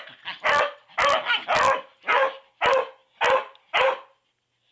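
Dog barking in a quick, even run of about eight barks, roughly two a second, stopping about four seconds in.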